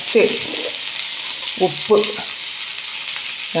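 Chopped amaranth leaves (cheera) sizzling as they fry in a nonstick pan, a steady hiss throughout.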